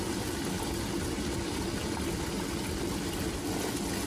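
Water boiling steadily in a stainless stovetop steamer pot beneath its perforated steaming tray.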